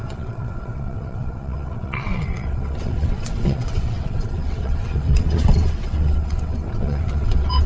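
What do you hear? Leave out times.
Car driving slowly over a rough dirt track, heard from inside the cabin: a steady low rumble of engine and tyres, with a few faint knocks early on.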